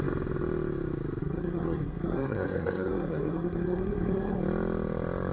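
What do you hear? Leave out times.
Dirt bike engines idling steadily.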